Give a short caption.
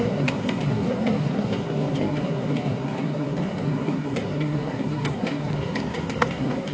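A vehicle engine running low and steady on a rutted dirt road.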